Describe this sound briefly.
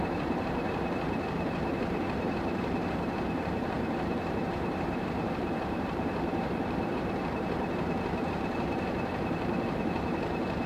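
British Rail Class 50 diesel locomotive 50027 'Lion' idling at a standstill. Its English Electric 16-cylinder engine runs steadily, with a steady whine of several held tones over the engine noise.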